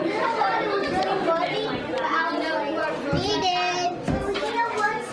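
Young children chattering and calling out as they play with toys, with a laugh near the start.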